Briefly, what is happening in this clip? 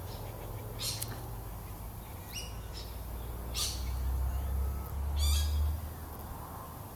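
Short bird chirps and squawking calls at irregular intervals.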